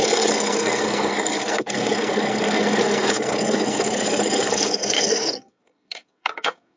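Hand hacksaw cutting through a brass hinge clamped in a steel bench vise: a continuous metallic rasp with a brief break about one and a half seconds in, stopping about five and a half seconds in. A few light clicks and taps follow as the cut brass piece is handled in the vise jaws.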